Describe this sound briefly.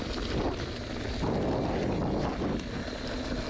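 Wind buffeting the microphone while riding downhill at speed: a steady rushing noise with a low, even hum underneath.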